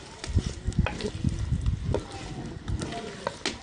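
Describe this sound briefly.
Chopped bitter gourd sizzling in ghee in a clay pot while a wooden spoon stirs and turns it, with a low rustle of the pieces being moved. The spoon gives about seven sharp knocks against the pot's side.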